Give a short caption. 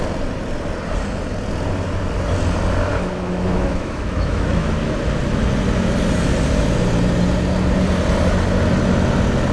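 Vehicle engine and road noise from travelling along a road in traffic: a steady, loud drone whose low engine note shifts up and down now and then.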